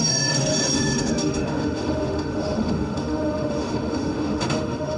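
A tram running, heard from inside the driver's cab. A steady high whine of several tones fades out in the first second or so, leaving the even rumble of the running tram, with one sharp click near the end.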